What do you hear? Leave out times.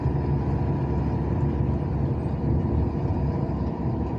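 Engine drone and tyre and road noise heard from inside a moving vehicle's cab, running steadily at cruising speed on the highway.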